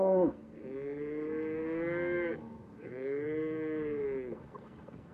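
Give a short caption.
Highland cattle mooing: three long moos, one after another, the first the loudest.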